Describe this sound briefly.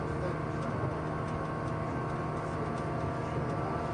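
JR East 115 series electric train running at a steady speed, heard from inside: an even rumble of wheels on rail with a steady hum of several tones and a few faint clicks.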